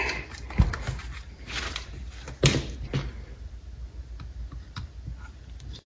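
Small clicks and knocks of hand tools and RC crawler parts being handled during assembly, with sharper taps about a second in and twice near the three-second mark, and lighter ticks after.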